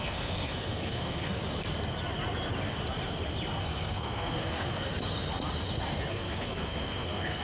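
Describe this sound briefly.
Steady outdoor ambience under a high insect drone of several steady shrill bands, one pulsing slowly and regularly.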